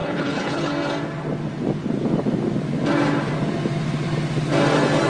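Florida East Coast Railway diesel locomotive's multi-chime air horn sounding for a grade crossing: a long blast of over a second, a short blast near the middle, then another long blast starting near the end. Under it runs the steady rumble of the approaching diesel locomotives.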